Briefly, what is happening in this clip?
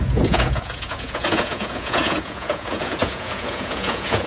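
Heavy diesel earthmoving machine's engine working hard under load while soil crunches and clatters.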